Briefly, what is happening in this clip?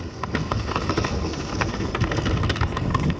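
Transition Repeater e-mountain bike ridden fast down a dirt trail: a steady rumble of knobby tyres and wind buffeting the camera microphone, with frequent quick clicks and rattles from the bike jolting over bumps.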